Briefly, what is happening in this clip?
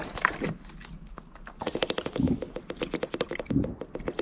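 Climbing gear being handled while a rope is rigged.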